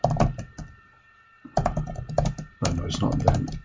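Typing on a computer keyboard in bursts of keystrokes: a short run near the start, then longer runs from about two seconds in until near the end.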